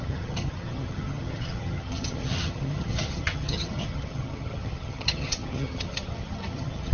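Scattered light clicks and taps of metal and hard plastic air-rifle grip and stock parts being handled and fitted together, over a low steady hum.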